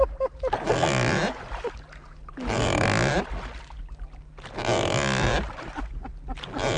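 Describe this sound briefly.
Inflatable dinghy being rowed with oars.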